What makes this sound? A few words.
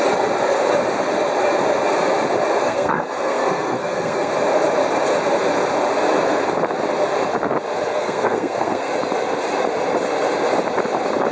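freight train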